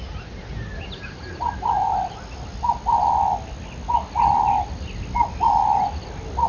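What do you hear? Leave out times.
A bird calling again and again, faintly.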